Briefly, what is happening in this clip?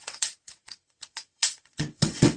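Irregular plastic clicks and clatter of a Nerf Rival Knockout blaster being handled and reloaded with half darts.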